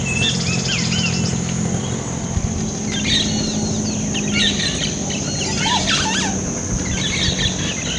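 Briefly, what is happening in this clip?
Tropical forest ambience.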